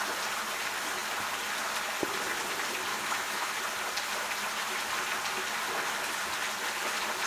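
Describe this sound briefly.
Steady hiss of water with scattered faint drips.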